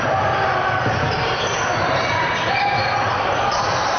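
Basketball game sound in a gym: a ball bouncing on the court over steady crowd chatter.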